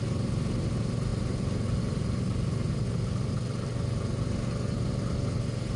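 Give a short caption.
Small gasoline engine of a mini NASCAR-style go-kart running steadily while driving along a paved road, with a rush of road and wind noise over it.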